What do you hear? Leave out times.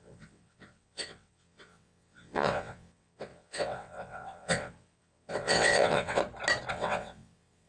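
A spoon stirring glue and food colouring in a small glass bowl, tapping and scraping against the glass.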